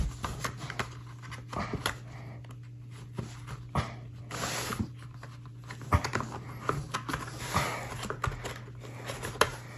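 Cardboard board-game coin tray being handled as its punchboard lid is pressed into place: scattered light taps, scrapes and creaks of cardboard against cardboard. A faint steady low hum runs underneath.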